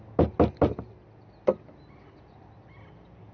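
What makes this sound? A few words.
muzzleloader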